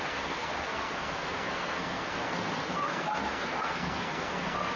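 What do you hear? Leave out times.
Heavy rain falling steadily, an even hiss.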